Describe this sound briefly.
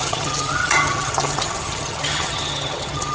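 Ginseng chicken soup bubbling at a steady boil in an enamelled cast-iron Dutch oven.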